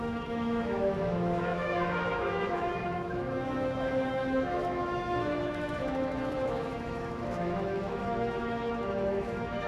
Erchong Floodway, New Taipei City - Band Practice
Band Practice, Beneath the viaduct, Rode NT4+Zoom H4n
New Taipei City, Taiwan